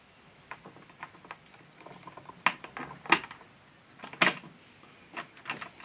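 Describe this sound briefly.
Scattered light clicks and taps of the CPU water block and its mounting screws being fitted onto the motherboard.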